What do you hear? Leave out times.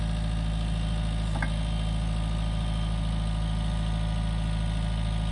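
Backhoe engine running steadily.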